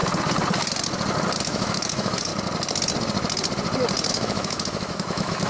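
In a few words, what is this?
small engine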